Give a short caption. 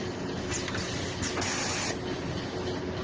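Semi-automatic multi-roll toilet paper packing machine running with a steady hum.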